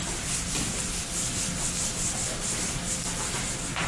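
Whiteboard eraser wiping marker off a whiteboard in quick, repeated rubbing strokes.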